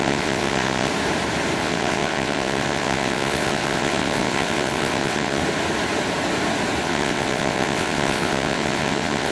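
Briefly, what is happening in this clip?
Waterfall: a steady, loud rush of falling water, unbroken throughout.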